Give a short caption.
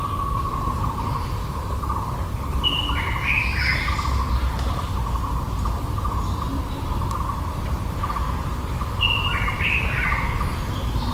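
Birds calling in the background: a steady run of low repeated notes.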